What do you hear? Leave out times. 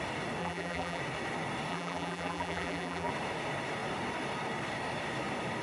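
Freight train of empty container flat wagons rolling past on the track: a steady rumble and rattle of wheels on rail, with a thin high ringing tone running over it.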